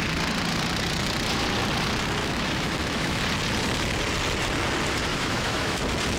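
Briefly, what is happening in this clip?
Racing kart engine running continuously at speed, loud and even, with wind buffeting the microphone.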